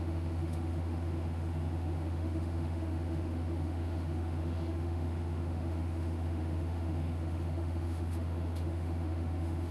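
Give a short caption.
Steady cabin drone of a Boeing 737-700 in flight, heard from a window seat by the wing: the CFM56-7B turbofan engines and the rush of air blend into an even, unchanging rumble with a strong low hum.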